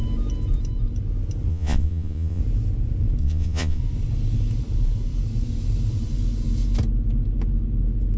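Car driving along a street, heard from inside: a steady low rumble of engine and road noise, with a few sharp ticks scattered through it.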